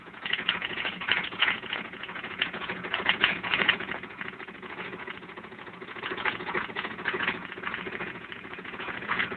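Homemade magnet motor with a coil and switch running: a fast, irregular faint clicking, like rapid typing, that swells and fades every few seconds.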